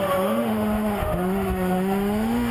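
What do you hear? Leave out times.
Drift car's engine revving hard, its pitch swinging up and down again and again through a drift, with tyres squealing and sliding, heard from a camera mounted low on the car's side.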